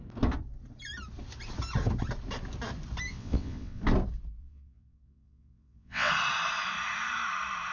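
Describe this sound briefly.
A person climbing into a small car through the driver's door: rustling and several thunks.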